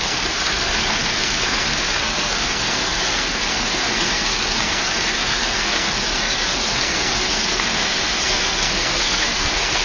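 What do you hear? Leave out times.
Heavy rain falling as a steady, even hiss.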